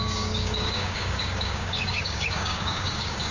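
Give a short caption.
Young bulbuls chirping in short, high calls, repeated again and again, over a low steady rumble in the background.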